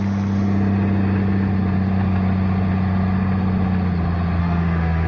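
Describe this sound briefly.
New Holland 7840 tractor's six-cylinder diesel running through a straight-pipe vertical exhaust, a loud steady drone.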